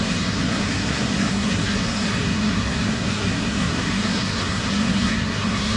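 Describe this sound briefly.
Farm tractor's diesel engine and boom-arm brush mower running steadily as the mower cuts brush: an unbroken drone with a constant low hum.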